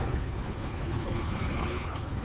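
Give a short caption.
Yamaha MT motorcycle riding through town traffic: a steady low engine and wind rumble picked up by a helmet-mounted camera, with the traffic around it.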